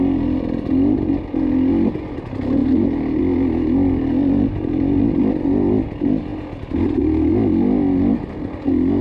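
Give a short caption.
Dirt bike engine revving hard in repeated surges as the throttle is opened and shut.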